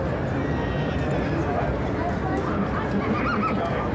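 A Welsh Cob stallion whinnying with a high, quavering call near the end, over a steady murmur of voices from the ring and crowd.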